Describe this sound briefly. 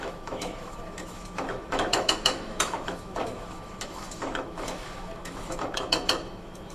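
Steel ladle stirring thick gravy in a stainless steel frying pan, with bursts of quick metal-on-metal clicks and scrapes as the ladle strikes and drags along the pan.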